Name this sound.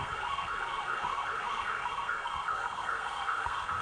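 siren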